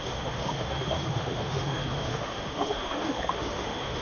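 Flowing river water rushing steadily, with a high pulsing drone of rainforest insects at about two pulses a second.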